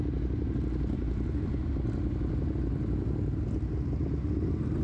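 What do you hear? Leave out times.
Ducati Monster motorcycle's L-twin engine running steadily, a loud, low, even drone with no sharp revs.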